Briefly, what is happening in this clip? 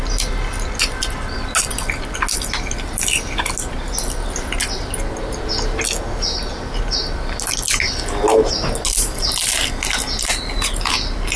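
A person biting and chewing a slice of whole wheat raisin bread spread with strawberry jam: a run of bites and small chewing clicks.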